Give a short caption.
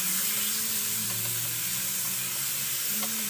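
Raw minced mutton sizzling in hot oil with fried onions in an aluminium pressure cooker while a plastic spatula stirs and scrapes it around the pan, browning the keema.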